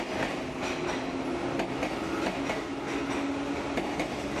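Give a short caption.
JR 115-series electric train pulling out of the station.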